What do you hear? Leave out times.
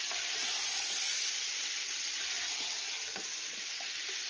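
Marinated chicken pieces going into hot butter and mustard oil with fried onions and sizzling steadily in the pot, the sizzle jumping up sharply as the chicken goes in. A wooden spoon stirs and scrapes through the pieces, with a few light knocks against the pot.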